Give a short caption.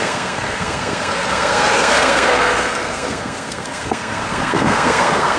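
Wind rushing over the microphone of a camera on a moving vehicle, with two vehicles swelling past and fading.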